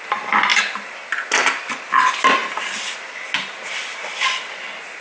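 Metal pliers clicking and knocking inside an empty plastic bottle while it is handled, as a bolt-in valve stem is fitted through its wall: a run of irregular clicks and knocks, the two sharpest close together about two seconds in.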